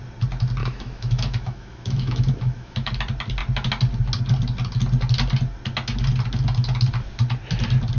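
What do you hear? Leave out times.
Typing on a computer keyboard.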